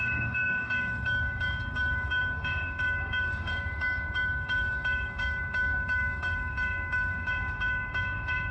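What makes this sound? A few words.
crossing bell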